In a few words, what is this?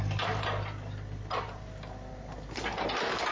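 excavator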